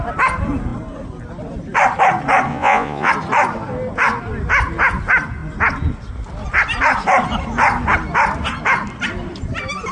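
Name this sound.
dog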